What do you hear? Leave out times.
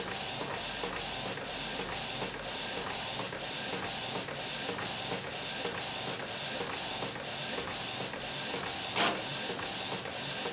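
Printer printing photos onto a sheet, a steady run of evenly repeated passes, with two sharp clicks.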